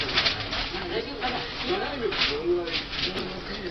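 Muffled talk-show speech playing from a television's speaker, with dull low voice sounds and pauses.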